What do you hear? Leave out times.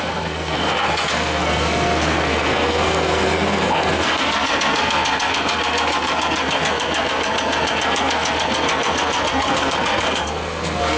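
FINE 20 TOP hydraulic breaker on a Komatsu PC240LC excavator hammering rock with rapid, even blows.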